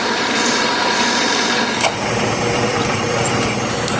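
Bridgeport milling machine spindle running steadily while a drill bit bores a through hole in a polycarbonate sheet, with one short click about two seconds in.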